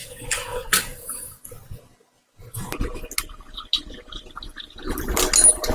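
Small clicks and taps of hand tools and a flux syringe being handled on a silicone repair mat, with a sharper knock about five seconds in and a short quiet spell midway.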